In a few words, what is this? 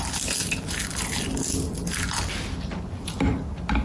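chewing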